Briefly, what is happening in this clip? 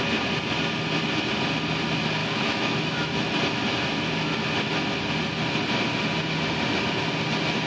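Cabin noise of a Yak-42D airliner in flight after takeoff: its three rear-mounted Lotarev D-36 turbofans running at power, a steady rush of engine and air noise with several steady whining tones over it.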